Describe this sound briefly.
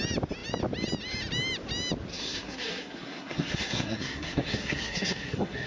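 A flock of laughing gulls calling over one another: many short, arched cries in quick succession.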